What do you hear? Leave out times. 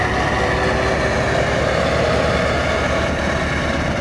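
Deutz-Fahr Agroplus 315 tractor's diesel engine running steadily while it drives a rotary mower through tall grass.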